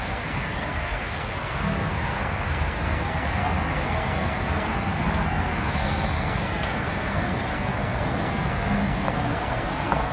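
Steady outdoor background noise, an even rumble and hiss, with a few faint high chirps partway through.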